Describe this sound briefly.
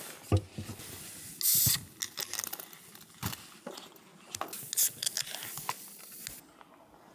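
Camp dinner handling noises: scattered knocks, clicks and scrapes.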